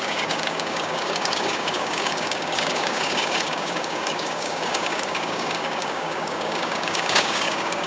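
Road noise inside a moving car's cabin: a steady rumble of tyres and engine with small rattles, and one sharper knock near the end.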